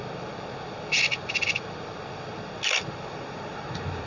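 Nikon D5600 DSLR taking a shot: a short run of faint clicks about a second in, then a single sharp shutter release near three seconds in.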